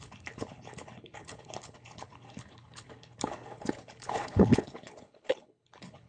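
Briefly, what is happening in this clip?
A dog eating soft, mashed food from a bowl: steady wet chewing and licking.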